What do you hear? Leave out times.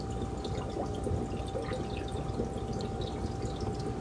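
Aquarium filter trickling and dripping water, faint and steady, with small scattered drips over a constant hum.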